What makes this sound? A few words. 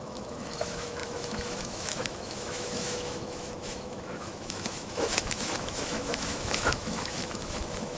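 brush rustling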